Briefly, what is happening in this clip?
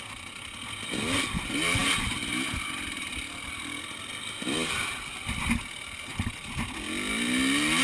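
Enduro motorcycle engine revving up and down in short bursts while being ridden over obstacles, with several sharp knocks along the way.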